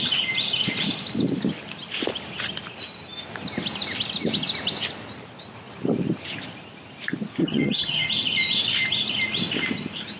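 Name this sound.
birds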